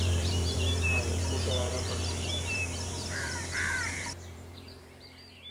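A chorus of many small birds chirping and calling over a steady low hum, with a few harsher, lower calls a little past the middle; the whole fades out in the last couple of seconds.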